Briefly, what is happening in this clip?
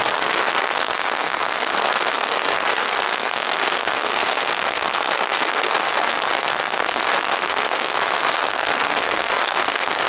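Heavy rain falling steadily on a tent's fabric, heard from inside the tent: a dense, even hiss of countless drops striking the fly.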